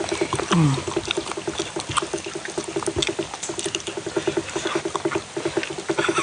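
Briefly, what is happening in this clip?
Small eating sounds as roasted sweet potato and taro are peeled and bitten by hand, over a rapid, even, pulsing call from an animal in the surrounding rice paddy.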